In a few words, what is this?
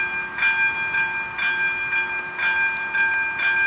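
crossing bell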